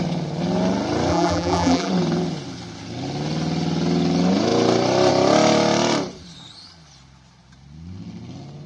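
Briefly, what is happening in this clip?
Straight-piped 4.4-litre BMW M62 V8 of a 2005 Range Rover L322 revving hard under load while climbing a muddy track, the exhaust note rising and falling several times.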